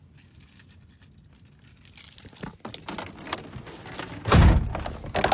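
Keys jangling with clicks and rattles of handling inside a pickup cab, and one heavy thump about four and a half seconds in.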